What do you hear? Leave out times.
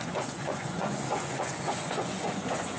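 Kerr Stuart Wren 0-4-0 saddle-tank narrow-gauge steam locomotive working along the track.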